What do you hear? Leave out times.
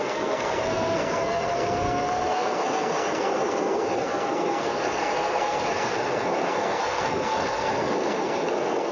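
Electric scooter motor, a Razor E300 overvolted on a 48 V battery and 1000 W controller, whining as it accelerates from a standstill to about 27 mph.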